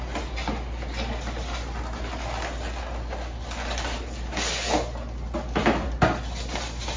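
Small cardboard box being opened and handled as a boxed light bulb is unpacked: soft rustling and scraping of the cardboard, with a cluster of sharper clicks and scrapes about four and a half to five and a half seconds in, over a steady low hum.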